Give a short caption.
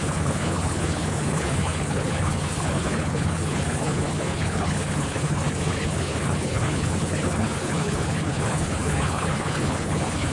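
A boat's engine running steadily under way, a constant low hum with an even rush of water and wind over it.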